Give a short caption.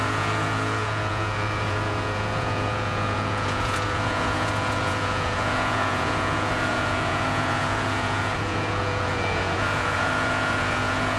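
Onboard sound of a Camaro race car's V8 at racing speed.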